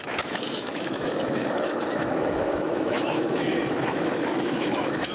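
Skateboard wheels rolling on rough asphalt: a steady rolling rumble, with a few sharp clacks of the board in the first half-second.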